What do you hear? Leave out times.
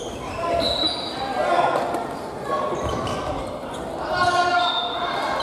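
Family badminton rally in a large gym hall: rackets popping against the shuttle in scattered sharp hits, short high squeaks of sneakers on the wooden floor, and players' voices echoing around the hall.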